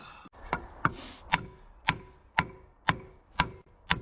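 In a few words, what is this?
hammer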